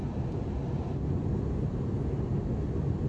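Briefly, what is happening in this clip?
Steady cabin noise of an Airbus A320ceo airliner on approach: a constant low rumble of engines and airflow heard from inside the passenger cabin.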